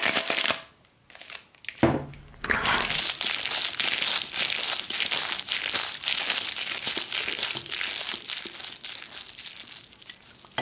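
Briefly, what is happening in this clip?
A metal spoon scraping and clicking in mashed potato.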